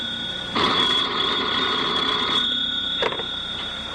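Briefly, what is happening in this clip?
Telephone bell ringing in two long rings.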